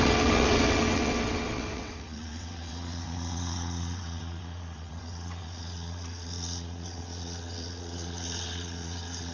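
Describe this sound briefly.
Challenger TerraGator 8333 self-propelled slurry injector's diesel engine running steadily under load, with a high hiss or whine over it in the first part.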